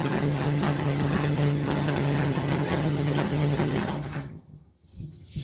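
Candy Grand'O Vita front-loading washing machine tumbling its drum through rinse water: a steady motor hum with water sloshing. The drum stops about four and a half seconds in, and a couple of faint short sounds follow.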